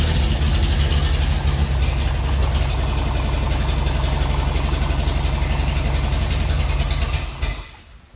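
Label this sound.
engine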